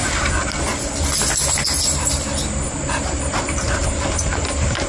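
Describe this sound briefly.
A dog panting, with a scatter of light clicks and knocks as it climbs out of a folding mesh lounge chair and steps across a wooden deck.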